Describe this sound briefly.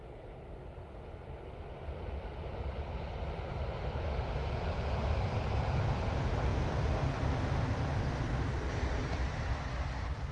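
E956 ALFA-X test shinkansen passing at about 336 km/h on a viaduct.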